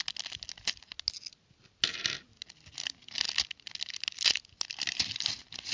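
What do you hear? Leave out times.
Thin plastic parts bags crinkling and being torn open.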